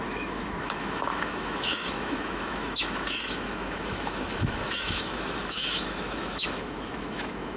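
Northern mockingbird calling: four short, raspy calls spaced roughly a second apart, mixed with three sharp single chips.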